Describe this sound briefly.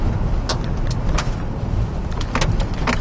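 Hurricane wind and driving rain against a moving car, heard from inside the cabin as a steady rushing noise over a low road rumble. About eight sharp ticks and knocks strike at irregular moments, fitting wind-blown debris and rain hitting the car's body and windshield.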